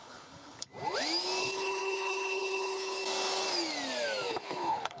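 Milwaukee wet/dry shop vacuum switched on about a second in: its motor whines up to speed, runs steadily for about two and a half seconds, then winds down with a falling whine.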